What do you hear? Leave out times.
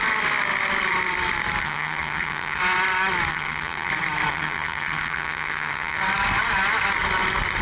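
Iame X30 125cc two-stroke kart engine heard onboard under a steady rushing noise.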